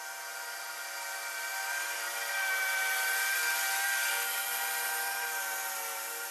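Scag Tiger Cat zero-turn mower running while mowing, a steady engine note with a high whine. It grows louder as it passes close by, peaking about midway, then fades as it drives away.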